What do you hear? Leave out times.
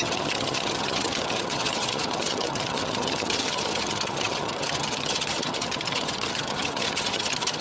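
Rain striking the windscreen and roof of a moving BMW 320d, heard from inside the cabin as a dense, steady ticking of drops over the hiss of tyres on a wet road and a faint steady hum from the car.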